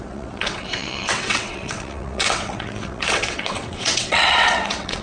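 Plastic sweet packaging crinkling and rustling as it is handled and opened, with scattered small clicks and a louder crackle about four seconds in.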